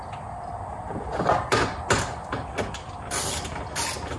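Socket ratchet working 10 mm screws out in the engine bay, with scattered clicks and knocks against plastic and short bursts of ratcheting and scraping near the end.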